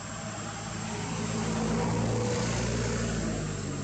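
Engine of a passing motor vehicle: a low hum that grows louder to a peak about two seconds in, then fades.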